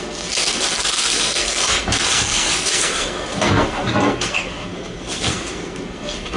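Plastic food packaging being handled, crinkling for a few seconds with several light knocks, the loudest about halfway through. A couple of small clicks follow.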